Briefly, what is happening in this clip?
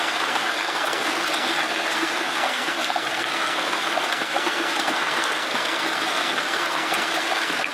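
Shallow water of a small rock-lined garden stream running and trickling over stones: a steady, even rush with a few faint clicks.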